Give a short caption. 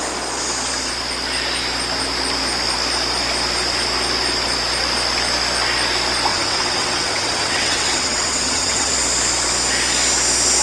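Wetland insect chorus: a steady high-pitched insect drone with a faint, rapid ticking trill above it, over a soft even hiss.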